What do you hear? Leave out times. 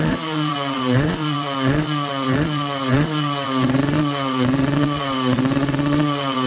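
Yamaha RX-King's two-stroke single-cylinder engine running through a Mbah Ranto Solo under-belly expansion-chamber exhaust made of rusted steel plate.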